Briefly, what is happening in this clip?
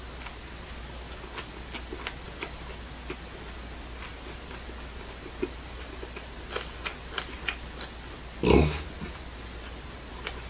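A person chewing a mouthful of lettuce-wrapped grilled pork belly: faint wet smacking and clicking mouth sounds throughout.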